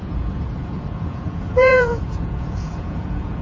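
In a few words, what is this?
cat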